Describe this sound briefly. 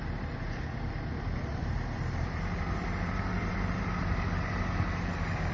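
John Deere 6400 tractor's four-cylinder diesel engine running while pulling a Lemken reversible plough.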